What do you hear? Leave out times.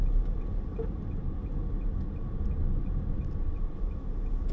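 Steady low road and engine rumble inside a moving car's cabin.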